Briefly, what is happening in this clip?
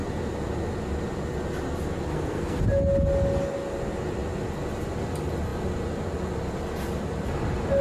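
Inside the cabin of a Kintetsu 6400 series electric train standing at a platform: a steady hum of onboard equipment.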